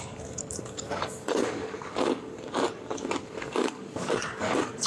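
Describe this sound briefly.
Close-up crunching of freezer frost and ice being bitten and chewed, with frost scraped from the freezer shelves. Many short, sharp crunches come in quick, irregular succession.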